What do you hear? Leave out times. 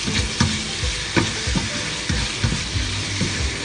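Marinated chicken breast sizzling in oil in a stainless-steel wok over a turned-up gas flame, with a wooden spatula stirring and knocking against the metal pan in irregular taps.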